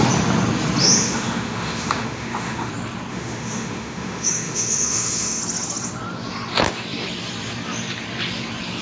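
Outdoor ambience with scattered high bird chirps, among them a quick rising chirp about half a second in and a high trill lasting about two seconds midway, over a steady low hum. One sharp click sounds about six and a half seconds in.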